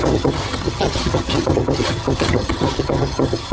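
A fitted bed sheet rustling and crackling with many short, irregular sounds as hands gather, pull and knot it around a stuffed dog bed.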